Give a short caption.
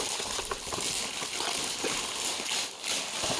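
Packaging rustling with scattered light knocks and clicks, from box and car gear-shift knobs being handled.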